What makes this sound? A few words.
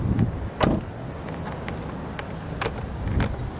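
car door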